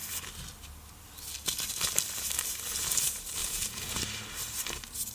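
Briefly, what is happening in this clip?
Reformed blocks of iron oxide powder and cornstarch being crushed: a dense, continuous crumbling crackle of many small cracks.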